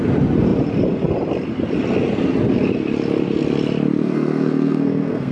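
Motorcycle engines idling at the roadside, a steady low drone.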